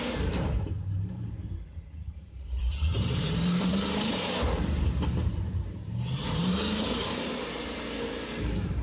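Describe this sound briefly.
Ford F-series pickup's engine idling.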